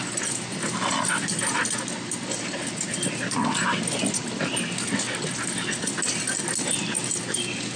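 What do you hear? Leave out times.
Dogs, a beagle and two sato mixes, playing and rolling in grass: scattered small rustles and low dog noises.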